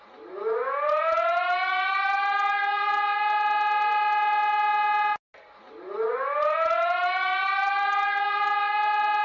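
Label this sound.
siren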